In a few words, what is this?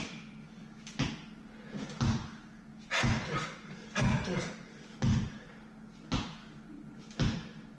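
footsteps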